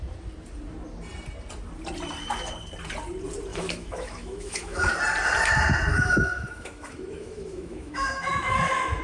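A rooster crowing twice: one long crow about five seconds in and another starting near the end.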